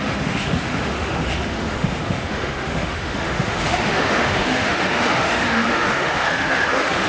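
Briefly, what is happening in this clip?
Intermodal freight train's wagons rolling past close by: steady wheel-on-rail rumble with clatter over the rail joints.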